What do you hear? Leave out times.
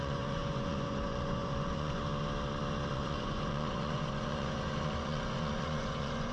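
Single-cylinder four-stroke pit bike engine running at a steady cruising pitch, with wind buffeting the microphone.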